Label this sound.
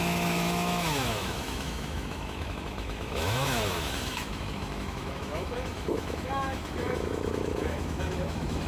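chainsaw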